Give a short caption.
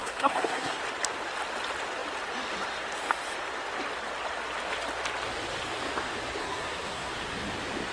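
Shallow stream rushing steadily over rocks, with a few brief clicks and knocks here and there.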